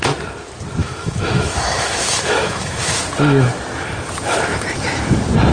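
Compound bow shot: one sharp snap of the released string about a quarter second in, loud against an otherwise quiet field. Faint rustling and a brief low voice sound follow.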